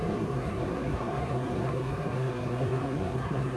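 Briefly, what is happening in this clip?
A steady machine hum with two held tones over a soft hiss, without a break or any distinct knock or click.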